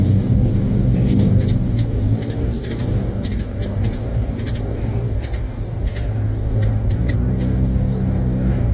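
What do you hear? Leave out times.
Hummingbirds making short, high chirps and chips, scattered irregularly throughout, over a steady low hum.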